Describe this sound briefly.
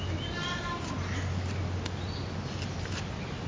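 A knife slicing through crisp star fruit, giving a scatter of light clicks and cuts.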